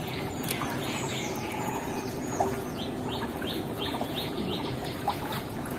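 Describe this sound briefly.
Birds singing faintly.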